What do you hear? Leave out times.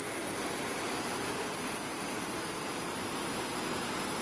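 Steady jet aircraft noise on an airport apron: an even rush with a thin, constant high-pitched whine above it, starting abruptly at the cut.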